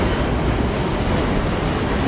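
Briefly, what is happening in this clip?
Empty Norfolk Southern coal cars rolling past close by: a steady rumble of steel wheels on rail, with scattered clicks as the wheels cross the rail joints.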